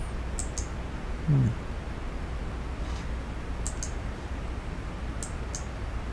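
Computer mouse button clicks: three quick press-and-release pairs, spaced a second or more apart, over a faint steady low hum. A brief low sound falling in pitch comes about one and a half seconds in.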